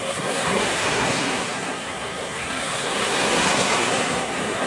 Livathou, Greece - waves on beach
Not the greatest recording but it will loop seamlessly.